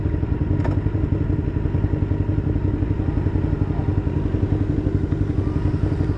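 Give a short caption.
Honda VTR's V-twin engine idling with an even, pulsing beat.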